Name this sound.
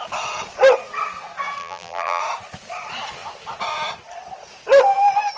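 animal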